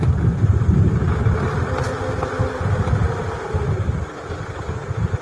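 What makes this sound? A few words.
engine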